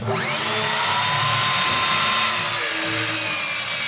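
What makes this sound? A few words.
circular saw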